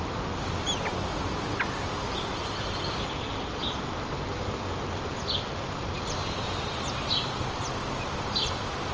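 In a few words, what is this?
bird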